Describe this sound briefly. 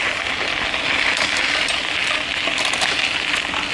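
Mountain bike tyres rolling over a loose gravel and dirt road: a steady crunching hiss with many small clicks and rattles from grit under the wheels and the bike shaking over the surface.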